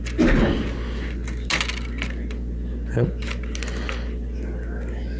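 DVD discs being handled in a clear plastic multi-disc case: a short rustle, then one sharp plastic click about one and a half seconds in, and a few faint ticks later.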